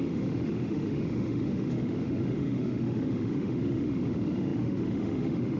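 Steady low cabin noise of a jet airliner descending through cloud: engine and airflow noise heard from inside the cabin at a window seat.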